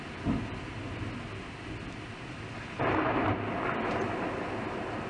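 A sharp thunderclap about three seconds in, then a rumble that slowly fades, over the steady noise of rain and wind through the trees.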